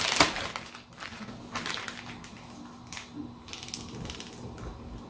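Plastic zip-top freezer bag crinkling as it is handled and its zipper pressed shut, with irregular rustles and clicks, the loudest about half a second in.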